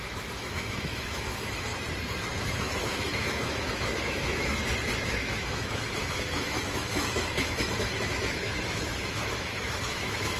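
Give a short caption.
Freight train of open-top gondola wagons rolling past at close range: a steady rumble with the clatter of steel wheels on the rails.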